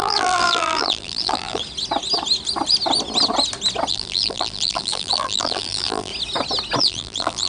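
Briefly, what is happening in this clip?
A brood of newly hatched chicks peeping without pause in rapid, high cheeps, while the mother hen clucks low among them.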